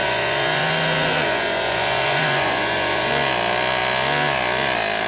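Honda dirt bike engine held at high revs through a burnout, its pitch wavering up and down as the throttle is worked, while the spinning rear knobby tyre sprays dirt.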